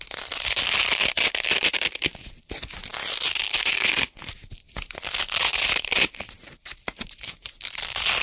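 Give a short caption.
Hook-and-loop (Velcro) circles, hook side and loop side, ripped apart close to the microphone about a dozen times.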